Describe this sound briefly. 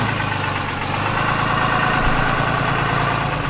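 Off-road vehicle engines running at low speed, with indistinct voices; the engine note changes in steps as throttle varies.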